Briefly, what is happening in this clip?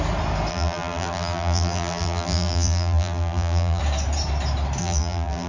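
Engine of a Dennis Trident double-decker bus running as the bus moves off, heard inside the passenger cabin as a steady low drone with light rattles from the body and fittings.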